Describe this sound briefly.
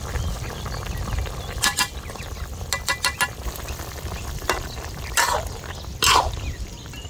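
Metal spoon and spatula clinking and scraping against a steel wok while pork ribs are stirred in their cooking liquid: scattered single clinks.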